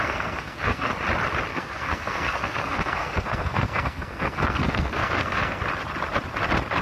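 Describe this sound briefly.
Strong wind buffeting a smartphone's microphone in uneven gusts, over the steady rushing hiss of choppy, fast-running tidal water.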